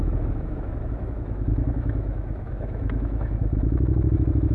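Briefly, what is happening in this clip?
Honda NC700's 670 cc parallel-twin engine running as the motorcycle rides a gravel track, rising and falling with the throttle.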